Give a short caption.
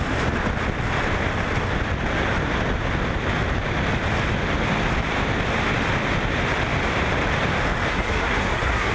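Motorcycle riding at road speed, with wind rushing over the mounted camera's microphone as a loud, steady rush.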